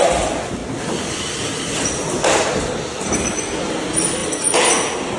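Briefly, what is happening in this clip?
A 12-inch TapeTech flat box on an extension handle sliding along a drywall ceiling joint, spreading a skim coat of joint compound.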